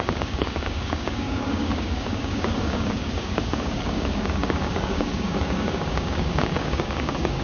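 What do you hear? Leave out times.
Steady rain falling on tree leaves and wet ground under a woodland canopy: a constant hiss with many separate close drops heard as sharp ticks, over a low steady rumble.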